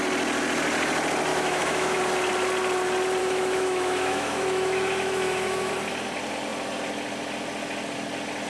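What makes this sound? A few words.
tractor engine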